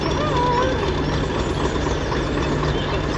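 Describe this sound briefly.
An engine running steadily with a low hum.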